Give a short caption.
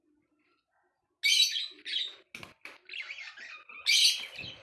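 Pet budgerigars chattering and squawking in bursts, with wing flutters as one bathes in a water bowl.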